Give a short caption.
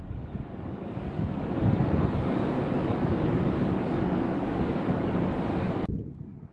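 Strong typhoon wind buffeting the microphone.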